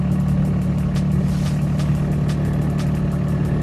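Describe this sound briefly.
All-terrain vehicle's engine running steadily, heard from inside its cab as a low, even drone.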